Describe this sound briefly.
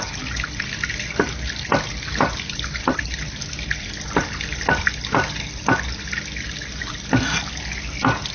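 A broad-bladed knife chopping chanterelle mushrooms on a wooden cutting board.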